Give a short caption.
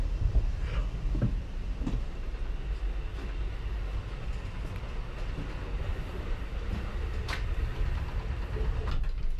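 Passenger train running, heard from on board: a steady low rumble with scattered clicks and rattles, turning louder and busier with clatter for a stretch late on.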